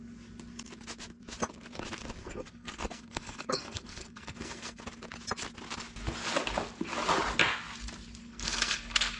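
Hands tearing the packing tape and flaps of a cardboard shipping box, then pulling out paper and bubble-wrap packing: scattered scratchy tearing and crinkling, getting busier and louder in the second half.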